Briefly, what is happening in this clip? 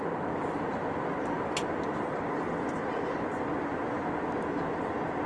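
Steady cabin noise of an Airbus A319 in flight: the even hum and rush of the jet engines and airflow, heard from a window seat beside the wing engine, with a few faint ticks.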